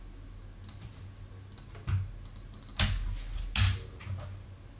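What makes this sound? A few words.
clicks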